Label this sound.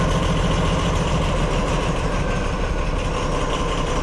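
diesel locomotive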